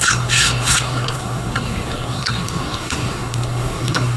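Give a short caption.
Boiled crawfish being cracked, peeled and eaten by hand: scattered sharp clicks and crackles of shell.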